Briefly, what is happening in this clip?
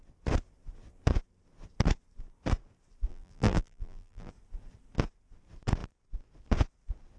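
Chest-mounted GoPro knocking and rubbing against the walking cat with each stride.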